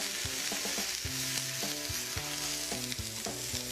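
Portobello mushrooms topped with panela cheese sizzling in a hot grill pan on a gas stove, a steady frying hiss.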